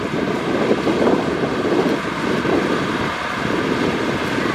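Kubota two-wheel walking tractor's single-cylinder diesel engine running, with wind buffeting the microphone.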